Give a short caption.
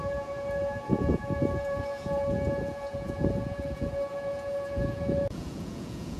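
Outdoor warning siren sounding one steady, unwavering tone over gusting wind rumbling on the microphone, signalling an approaching severe storm.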